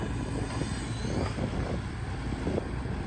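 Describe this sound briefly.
Hitachi ZX130-5N excavator's diesel engine running steadily under hydraulic load as the boom, arm and bucket are worked, its level swelling a little now and then.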